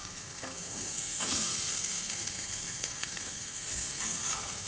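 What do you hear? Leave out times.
T-bone steak sizzling on the hot grates of a propane sear box, with occasional clicks and scrapes of a metal spatula and tongs.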